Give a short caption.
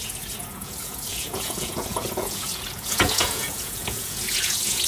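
Kitchen tap running into a stainless steel sink as dishes and a bowl of food scraps are rinsed, partly with a pull-out spray head, with scattered clinks and knocks of dishware.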